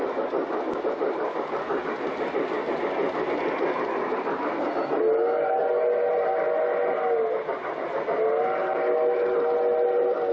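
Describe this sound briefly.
G-scale model steam train running steadily along the track, its wheels giving a continuous rattling roll on the rails.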